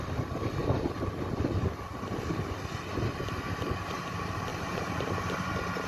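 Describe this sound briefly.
Fendt 720 Vario tractor's six-cylinder diesel engine running steadily under load, driving front and trailed John Deere mowers cutting grass, with some wind on the microphone.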